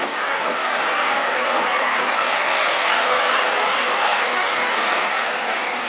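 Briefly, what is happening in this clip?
Blue passenger coaches rolling slowly past at close range.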